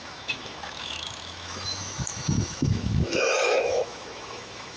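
Mostly quiet, with a few dull thumps past the middle and then a short rustling burst, from the bicycle and its handheld or mounted camera being jostled as the bike moves off.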